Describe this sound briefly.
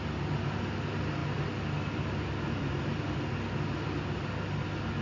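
Steady machine hum with an even airy whir, like an electric fan or motor running, unchanging throughout.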